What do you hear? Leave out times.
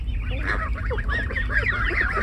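Farm poultry calling.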